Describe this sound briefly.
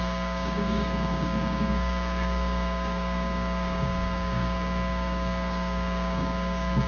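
Steady electrical mains hum on the sound feed, a set of unchanging tones with only a few faint, brief disturbances.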